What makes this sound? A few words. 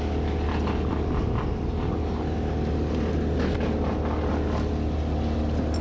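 chainsaw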